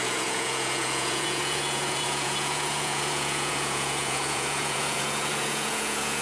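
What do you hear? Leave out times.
Scania truck's diesel engine pulling an empty lowboy trailer up a steep winding climb, running steadily under load as it comes close.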